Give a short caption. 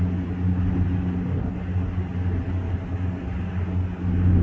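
Steady low drone of ship diesel engines, a deep even hum, with wind noise on the microphone.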